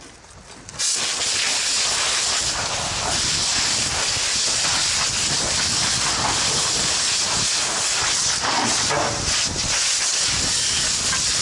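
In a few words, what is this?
fire hose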